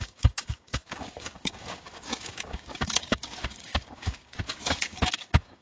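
Machete blade striking into dry packed earth in quick repeated chops, about four a second, followed by the blade scraping and loose soil being raked and scattered. The chopping and scraping stop just before the end.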